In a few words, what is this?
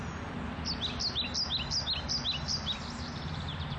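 bird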